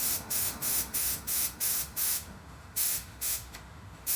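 Aerosol can of spray adhesive hissing in about ten short bursts, with a pause a little past halfway, as glue is sprayed onto the back of a paper cut-out.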